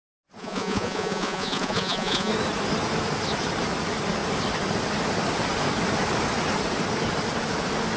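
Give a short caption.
Waterfall rushing, a steady hiss of falling water, with a few short bird chirps on top.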